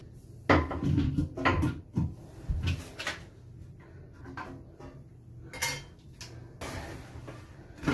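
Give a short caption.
Plastic clicks and knocks as an old Kohler silent fill valve is worked loose in a toilet tank.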